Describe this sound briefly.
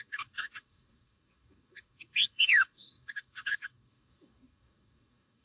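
Red-whiskered bulbul calling.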